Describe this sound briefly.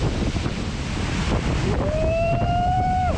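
Uchan-Su waterfall in flood: a loud, steady rush of falling water mixed with strong wind buffeting the microphone.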